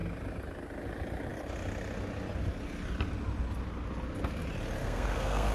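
Electric scooter riding over paving stones: a steady low rumble of wheels and wind on the microphone, growing louder near the end.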